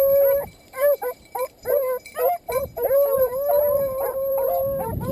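Beagles baying on a rabbit hunt: long drawn-out bawl notes broken by a run of short choppy barks in the middle.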